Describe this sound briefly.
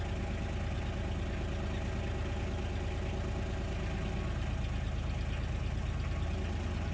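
Tractor engine running steadily at low speed while the tractor is reversed to line its three-point hitch quick-attach frame up with the ballast box.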